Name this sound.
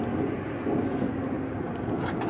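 metal bracket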